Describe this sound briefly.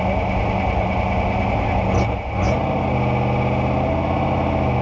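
Trophy Truck's 900 hp engine idling steadily, heard from inside the cab.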